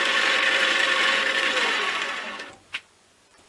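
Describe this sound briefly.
Mini lathe running, its spindle turning a metal part while it is finished with an abrasive pad.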